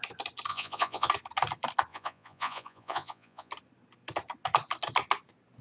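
Typing on a computer keyboard: a run of quick, irregular keystrokes with a short pause a little after the middle, then more keystrokes.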